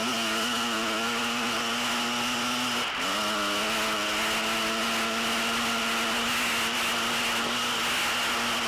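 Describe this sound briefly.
Off-road motorcycle engine heard from an onboard camera, revving up hard.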